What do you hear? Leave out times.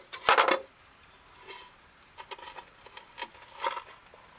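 Scattered clinks, scrapes and knocks of hand masonry work, with water being poured.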